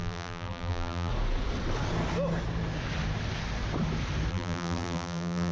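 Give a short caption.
1100cc jet ski running at speed: a steady engine drone under the rush of wake spray and heavy wind buffeting on the microphone.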